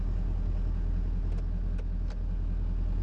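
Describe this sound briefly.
Ford 6.7L Powerstroke V8 turbo-diesel idling steadily, with a few faint ticks scattered over it.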